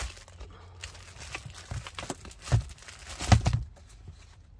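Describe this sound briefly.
Hands handling a pleated cabin air filter, its plastic frame and plastic wrapping: irregular crinkling and crackling, with scattered clicks and a few sharp knocks.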